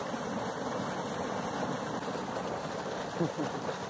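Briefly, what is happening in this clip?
Water and yearling trout gushing out of a fish-stocking truck's discharge tube and splashing into the lake. The rush is steady.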